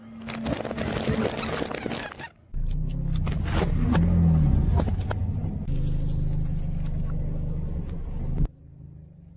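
Car rolling slowly over objects under its tyre: a low steady engine hum with scattered sharp cracks and crackles as things give way, after a couple of seconds of dense rushing noise. The sound breaks off abruptly twice between shots.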